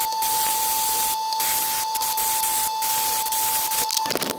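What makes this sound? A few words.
sandblaster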